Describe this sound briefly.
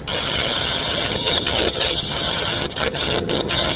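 Handheld spirit box radio scanning across stations: a loud, steady rush of radio static broken by short, irregular dropouts.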